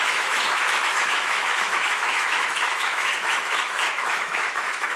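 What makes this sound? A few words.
applause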